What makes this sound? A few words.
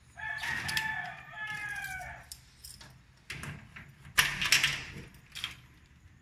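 rooster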